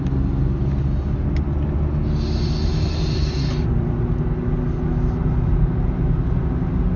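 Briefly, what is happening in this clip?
Car engine and road noise heard from inside the cabin while driving: a steady low rumble with an engine hum that shifts slightly in pitch.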